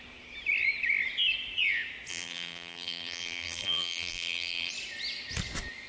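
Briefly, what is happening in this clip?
Small birds chirping in repeated bursts.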